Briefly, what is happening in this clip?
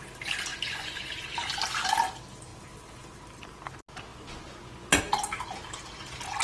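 Water poured from a jug into a stainless steel saucepan, splashing on the metal. The pouring comes in two spells.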